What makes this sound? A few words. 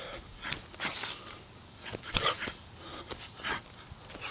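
breathing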